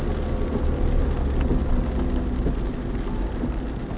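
Motorhome driving slowly on a wet road, heard from inside the cab: a steady low rumble of engine and tyres as the vehicle slows down.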